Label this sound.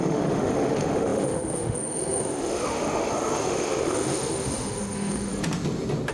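elevator door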